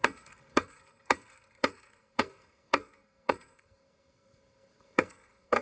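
A short block of 2x4 lumber used in place of a hammer, knocking a bolt into a wooden post. Sharp knocks come about two a second, eight in a row, then a pause and two more near the end.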